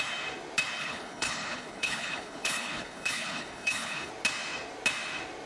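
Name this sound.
hammer on anvil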